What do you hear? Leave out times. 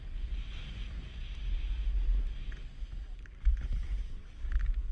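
Wind buffeting the microphone of a GoPro Hero4 as a snowboard runs through deep powder, a low uneven rumble over the steady hiss of the board sliding through snow.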